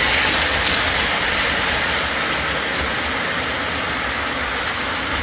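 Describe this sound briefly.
Lionel O-27 Alco diesel model locomotives running on three-rail toy track.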